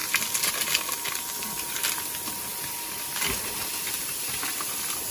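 Thin-sliced beef starting to fry in a nonstick pan on a wood stove, a light sizzling hiss with scattered small crackles, with crinkling of plastic wrap as the frozen slices are peeled from their packets near the start.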